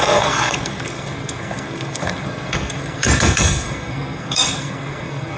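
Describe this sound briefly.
A spoon stirring a pot of broth with chopped grape leaves, the liquid sloshing, with scattered clicks and knocks of the utensil against the pot.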